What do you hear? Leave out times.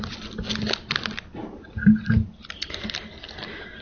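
Paper pages being handled and turned in a folder close to a lectern microphone: a faint, irregular run of crackles and small clicks.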